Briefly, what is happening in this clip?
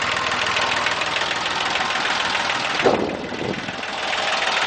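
Mitsubishi MT1601D compact tractor's diesel engine running with a steady clatter, its sound dipping briefly a few times.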